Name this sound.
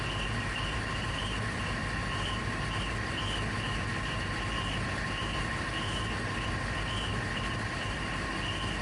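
excavator engine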